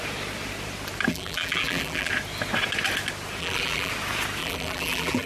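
A bushcraft knife being worked by hand against wood: a quick run of short scrapes and clicks, then a couple of dull knocks near the end.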